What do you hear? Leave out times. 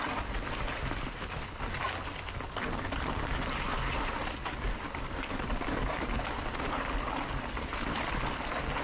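Mountain bike descending a rocky technical trail: tyres crunching over rock and loose stones and the bike rattling, with many small knocks and a steady rumble underneath.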